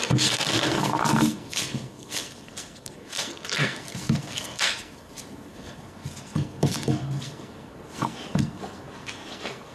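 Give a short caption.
A plastic snack bag of pork rinds crinkling and rustling as rubber-gloved hands handle and crumple it, mixed with crunching of the rinds.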